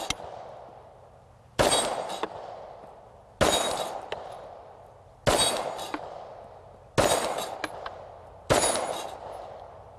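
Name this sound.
pistol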